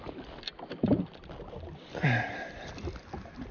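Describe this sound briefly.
Small waves lapping against a drifting jet ski's hull, with wind on the microphone and a few brief murmurs of a man's voice.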